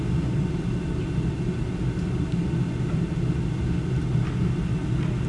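Room tone: a steady low hum with faint background hiss.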